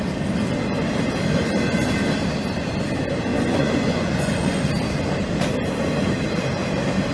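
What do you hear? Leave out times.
Empty railroad flat cars of a freight train rolling past: a steady rumble of steel wheels on the rails, with scattered clicks at the rail joints and a thin high squeal of wheels.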